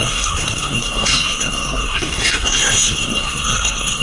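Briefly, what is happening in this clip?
Low steady background hiss with a few faint, short clicks spread through it.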